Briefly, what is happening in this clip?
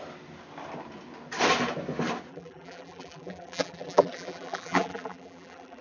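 Rustling and crinkling of Pokémon card-box packaging being handled, in irregular bursts with scattered clicks and knocks.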